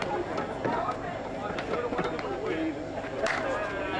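Voices of players and spectators calling out across an outdoor softball field, with a single sharp crack about three and a half seconds in.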